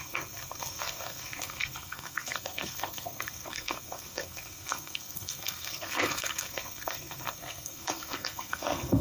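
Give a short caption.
Wet lather being squeezed and kneaded by hand around slightly soaked bar soap: squelching foam with many small crackles and clicks.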